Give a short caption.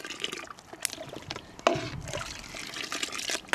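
Wood fire crackling and popping, with a metal ladle stirring and sloshing soup in a large metal pot.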